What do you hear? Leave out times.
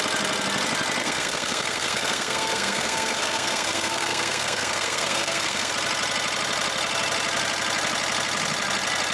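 A 1942 WWII generator set's small air-cooled single-cylinder engine running steadily at speed, with rapid, even firing beats and no misses.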